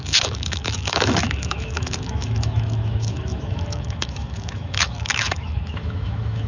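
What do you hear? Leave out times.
Thin plastic film lid being peeled off a plastic jelly cup, crinkling and tearing with sharp clicks.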